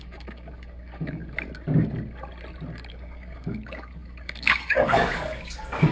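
Muffled water movement around a waterproof camera held underwater in a swimming pool, then louder splashing and sloshing from about four and a half seconds in as the camera comes up out of the water.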